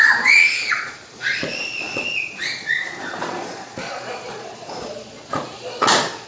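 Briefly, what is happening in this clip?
Wooden pestle pounding boiled bananas in a stainless steel pot, with dull thuds and a few sharper knocks.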